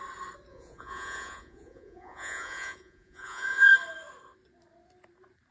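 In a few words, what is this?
breathing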